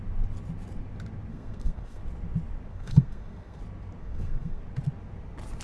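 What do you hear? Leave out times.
Trading cards being handled, sliding and tapping against each other with small clicks and scrapes, over a steady low hum.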